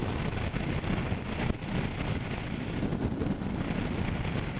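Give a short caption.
A Kawasaki Z900 motorcycle on the move, with heavy wind rushing over the microphone and the bike's inline-four engine running steadily underneath.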